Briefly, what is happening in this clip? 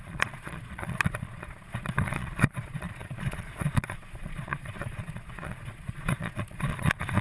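Mountain bike ridden fast along a dirt forest trail, heard from a camera mounted on the rider: steady wind rumble on the microphone and tyre noise, with constant small knocks and rattles as the bike jolts over the ground.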